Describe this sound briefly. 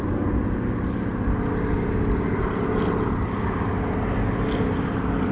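Seaplane's propeller engine running overhead, a steady hum made of several low, level tones that holds without a break.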